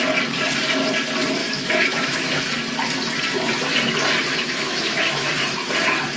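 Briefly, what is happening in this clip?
Commercial toilet with a chrome flushometer valve flushing without stopping, water rushing and swirling steadily in the bowl: the flush valve is malfunctioning and never shuts off.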